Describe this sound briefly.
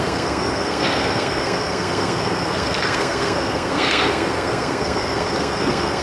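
Insects trilling steadily at one high pitch over a constant hiss, with a few short soft rushes of noise.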